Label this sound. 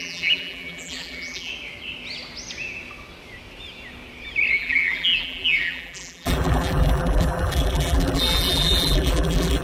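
gulls, traffic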